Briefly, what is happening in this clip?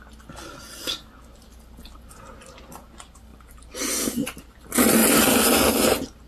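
Instant ramen noodles being slurped.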